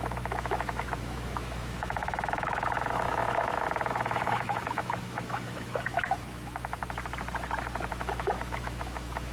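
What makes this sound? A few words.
ship hull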